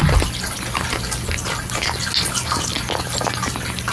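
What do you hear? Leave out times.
Kittens eating dry kibble from bowls: scattered small crunches and clicks of kibble against the bowls.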